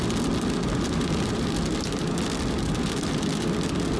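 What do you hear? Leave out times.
A car driving: a steady low rumble of engine and road noise.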